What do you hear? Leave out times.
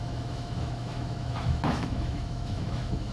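Kittens at play: scattered light thumps and knocks as they jump about and wrestle on and around a carpeted cat tree, over a steady low hum.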